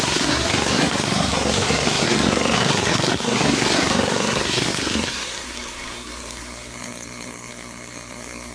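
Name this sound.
noise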